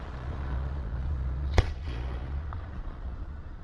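Aerial fireworks going off: one sharp bang about one and a half seconds in, over a low steady rumble.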